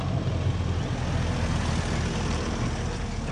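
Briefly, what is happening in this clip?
Boat's outboard motor running with wind buffeting the microphone, slowly fading.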